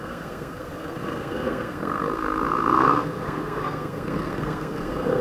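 Off-road motorcycle engine heard on board while riding, revving up hard about two seconds in, easing off a second later, then climbing again near the end.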